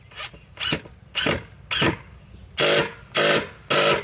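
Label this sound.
power drill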